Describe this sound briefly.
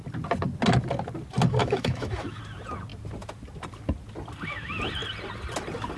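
Irregular knocks and clicks of rod, reel and deck gear being handled on a fishing boat at sea.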